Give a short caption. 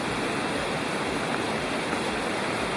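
Rushing water of a mountain creek, a steady, even rush of noise with no let-up.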